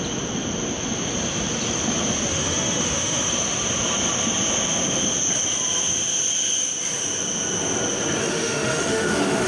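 E7 series Shinkansen train arriving at low speed and running past at close range: the steady rush and rumble of the cars, with a high, steady whine over it.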